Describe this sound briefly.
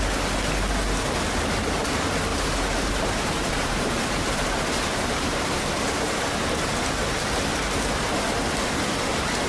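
Steady rain falling, with scattered drops ticking on window glass.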